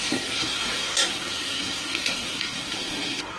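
Onions frying in masala in a steel kadai, sizzling steadily, while a steel spatula stirs them with a few sharp scrapes and clicks against the pan. Near the end the sizzle drops away as the pan is covered with a tawa.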